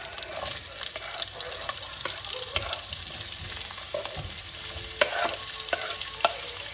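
Rainbow carrots sizzling in a hot frying pan as they are stirred, a steady crackling hiss with a utensil clicking and scraping against the pan, sharpest twice near the end.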